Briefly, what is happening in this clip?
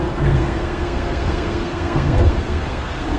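Rubber-tyred straddle-beam monorail train of the Osaka Monorail running along its concrete track beam, heard from inside the driver's cab. It gives a steady low rumble.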